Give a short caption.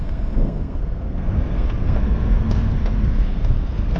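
A vehicle driving along a rough dirt road: a steady low rumble with wind on the microphone.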